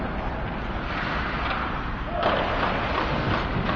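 Ice hockey game noise in a rink: a steady wash of skates on the ice with scattered knocks of sticks and puck, swelling louder and brighter about two and a half seconds in.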